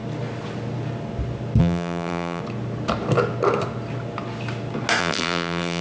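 A glass jar being set down and shifted on a cloth-covered counter. There is a dull thump about two seconds in, then a few light taps and two sharp glassy clicks near the end.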